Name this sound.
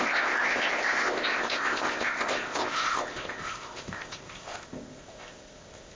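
applause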